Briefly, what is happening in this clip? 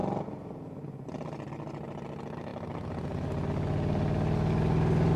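Mercury flathead V8 of a 1951 Allard K-2 roadster running on the road.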